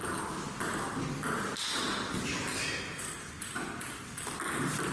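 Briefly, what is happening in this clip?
Table tennis ball clicking rapidly and irregularly, struck back and forth with rubber-covered bats and bouncing on the table during rallies.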